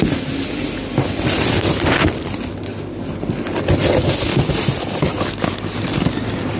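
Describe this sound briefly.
Cloth towel rubbing and rustling close to the phone's microphone as a counter and glass are wiped dry, with a few sharp knocks of handling on the counter, over a steady low hum.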